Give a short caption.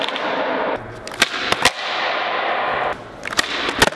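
Skateboard wheels rolling on a smooth concrete floor, broken by sharp cracks of the tail popping and the board slapping down during flatground flip-trick attempts.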